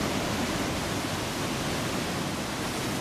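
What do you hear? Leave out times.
Rough sea surging and churning through a narrow rocky inlet.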